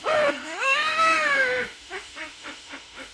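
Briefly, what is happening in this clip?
A high-pitched human voice making wordless cries: two long wails, with a run of short quick vocal sounds between them.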